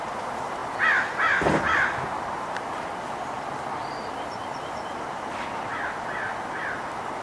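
Harsh calls of a corvid: three in quick succession about a second in, then three fainter ones near the end.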